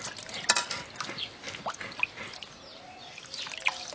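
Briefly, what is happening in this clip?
Water splashing and dripping in a steel bowl as peeled pointed gourds are rinsed by hand and lifted out, with scattered drips and a few light clicks.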